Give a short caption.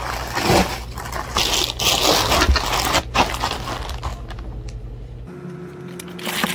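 Paper and plastic crinkling and rustling with small crunches and taps. The first part is barcode sticker sheets being handled.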